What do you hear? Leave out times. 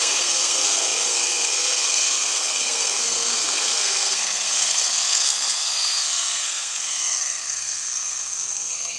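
Corded handheld electric drill boring holes through a metal plate, its motor whine rising and falling in pitch.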